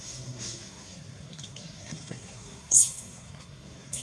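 A single short, high-pitched animal squeak, rising in pitch, about three seconds in, over a steady low background hum. Faint high chirps start near the end.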